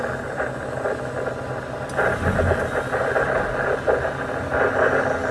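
Diesel engine of a KATO MR-350R rough-terrain crane running under hoisting load, heard from inside the operator's cab; it gets louder from about one and a half seconds in, just after a click, as the winch lifts a bundle of steel rebar.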